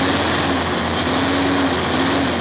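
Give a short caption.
Heavy truck diesel engine running steadily.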